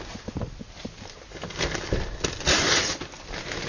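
Newspaper being handled and crumpled, a rustling with small crackles that is loudest in a short burst about two and a half seconds in.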